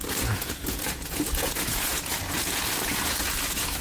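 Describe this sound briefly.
Thin clear plastic bag crinkling and rustling as it is handled and pulled off a hard-shell carrying case, with irregular sharp crackles.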